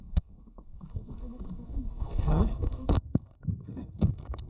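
Sea water sloshing and splashing around a microphone held at the surface, the sound turning muffled and gurgling as it dips under, with a few sharp knocks and splashes: one about half a second in, one about three seconds in, and several near the end.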